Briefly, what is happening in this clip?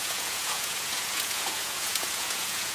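Steady rain falling on leaves and plants.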